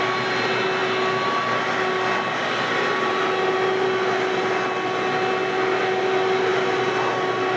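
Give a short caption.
A Ridgid WD1450 wet/dry shop vacuum runs steadily with a constant whine while its floor nozzle sucks over carpet.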